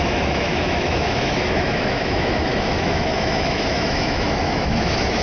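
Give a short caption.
E7 series Shinkansen train pulling out of the station, the running noise of its cars growing steadily louder as it gathers speed.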